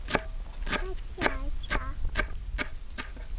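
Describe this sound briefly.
Large chef's knife chopping fresh herbs on a wooden cutting board.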